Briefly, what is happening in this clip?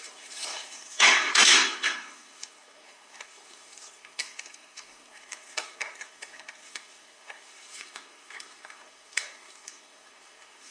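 Plastic and die-cast metal parts of a model car clicking, tapping and rattling as they are handled and pushed together.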